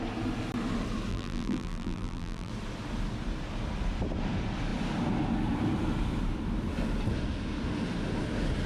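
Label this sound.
wind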